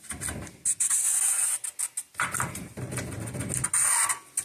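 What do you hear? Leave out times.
Marker tip scraping across a steel plate in a series of uneven strokes with short pauses, as a line is drawn along the plate.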